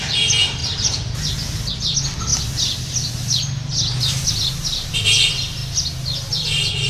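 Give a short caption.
Small birds chirping over and over, above a low steady hum. Several short hissing bursts come from a hand-pump pressure sprayer misting the grass.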